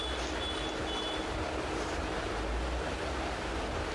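Steady background noise, a low rumble under an even hiss, with faint high-pitched tones coming and going in the first second and a half.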